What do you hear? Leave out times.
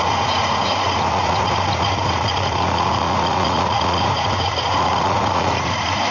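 Hornby OO gauge Class 153 model train running along its track, heard from a camera riding on board: the steady whirr of the small electric motor and wheels with a constant hum.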